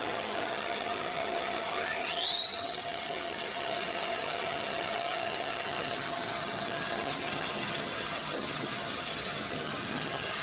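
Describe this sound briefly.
Chencan 3023 CNC machining center's spindle running and milling a plate, a steady high whine with hiss.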